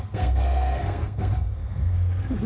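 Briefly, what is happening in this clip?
A man's voice through a stage PA system, faint and partly lost under a heavy low rumble.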